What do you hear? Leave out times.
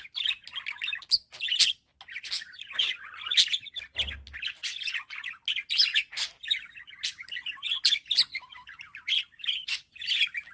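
Budgerigars chattering and warbling in a near-continuous stream of fast chirps and squeaks.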